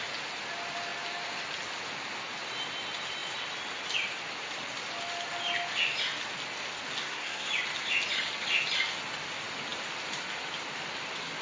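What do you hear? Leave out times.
Steady rain falling on a flat concrete rooftop and its puddles, an even hiss, with several short bursts of bird chirping over it.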